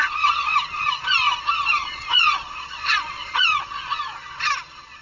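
Gulls calling in a flock: many short, overlapping cries that slide downward, several a second, thinning out near the end.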